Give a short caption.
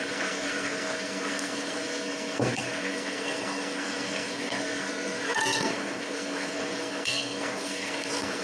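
Knife and fork clinking and scraping against a plate while cutting a boiled dumpling.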